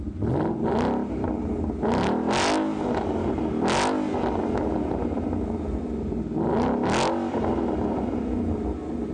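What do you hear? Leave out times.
A 2015+ Mustang GT's V8 revved in place through aftermarket axle-back exhausts, in a string of short rising blips over idle. First comes a Flowmaster American Thunder.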